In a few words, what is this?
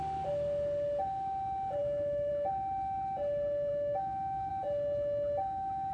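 crossing alarm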